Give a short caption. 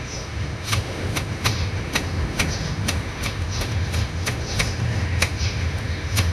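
Manual hedge shears snipping ficus foliage and twigs.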